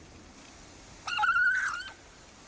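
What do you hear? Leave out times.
Vicuña calling: two high, wavering calls.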